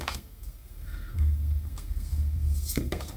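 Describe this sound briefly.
Tarot cards being handled.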